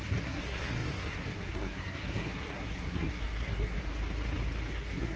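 Steady rain on a moving car, heard from inside the cabin, with tyres on the flooded road and a constant low rumble.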